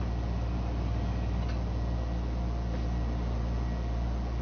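Room tone: a steady low hum with a faint hiss and a couple of faint clicks.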